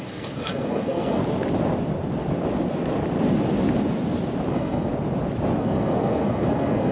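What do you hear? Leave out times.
Steady wind rushing over a helmet-mounted action camera's microphone while snowboarding downhill.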